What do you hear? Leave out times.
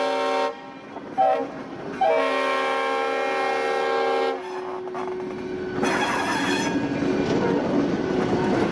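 CSX GP40-2 diesel locomotive sounding its air horn for a road grade crossing in about six blasts of different lengths, one of them short. Between the blasts and after the last one, the locomotives' EMD 16-cylinder two-stroke diesels and wheels are heard running past over the crossing.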